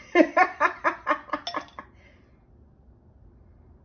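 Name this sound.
voice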